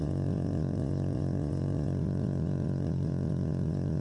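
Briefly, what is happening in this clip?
A car engine with a straight-piped exhaust is started from cold.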